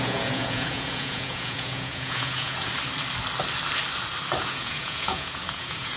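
Chicken thighs sizzling as they fry in hot paprika oil in a pan. There is a low thump at the very start, and a few light clicks about three and a half to five and a half seconds in as the pieces are turned with tongs.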